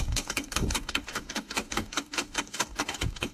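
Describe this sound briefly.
Starter on a 1957 Allis-Chalmers IB tractor being tried.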